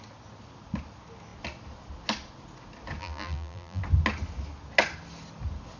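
Scattered plastic clicks and knocks from a Bissell vacuum cleaner being handled while switched off, with a few dull thumps in the middle.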